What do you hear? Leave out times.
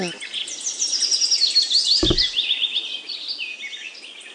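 Songbirds chirping and trilling in quick, high calls.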